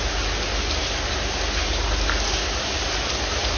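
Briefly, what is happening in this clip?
Steady hiss of rain falling.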